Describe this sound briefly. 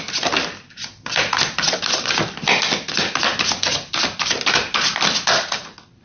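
Tarot cards being shuffled by hand.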